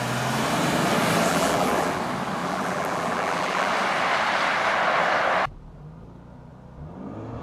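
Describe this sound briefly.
2016 Audi Q7 3.0 TDI's V6 diesel accelerating hard in several separate runs, its engine note rising and dropping back at each upshift.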